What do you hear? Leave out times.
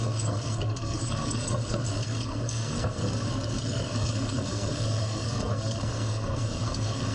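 Midsize demolition derby car's engine running loudly at a steady speed, heard from inside its gutted cabin.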